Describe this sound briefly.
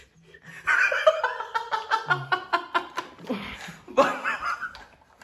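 Laughter in several bouts, in quick pulsing bursts.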